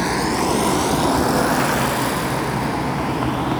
Soundscapes > Urban
voice 9 14-11-2025 car
Car, CarInTampere, vehicle